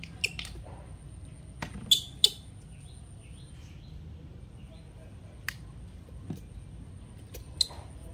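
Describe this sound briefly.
Small, sparse splashes and drips of water in a plastic basin as a baby monkey is washed by hand. A few short sharp sounds stand out.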